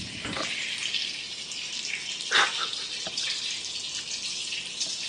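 Bacon sizzling in a frying pan: a faint, steady hiss with scattered small pops, and one sharper crackle a little over two seconds in.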